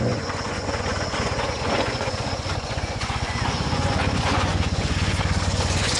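Motorcycle engine running with a rapid, even beat, growing steadily louder.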